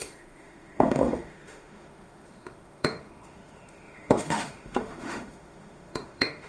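Chef's knife knocking and scraping on a plastic cutting board and tapping against a small bowl as chopped scallions are pushed into it: a string of irregular clicks and knocks, with a quick cluster a little after the middle.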